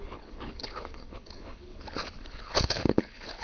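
Biting into a ring of soft, powdery freezer frost ice: small crackles, then a loud cluster of crunches a little after two and a half seconds in as a bite breaks off.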